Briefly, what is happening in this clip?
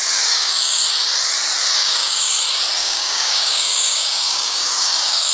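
Aerosol can of spray adhesive hissing continuously as it sprays glue onto a panel.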